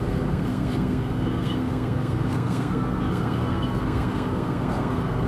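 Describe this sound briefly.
Pen scratching and ticking on paper in short, irregular strokes while inking small shapes, over a steady low room hum.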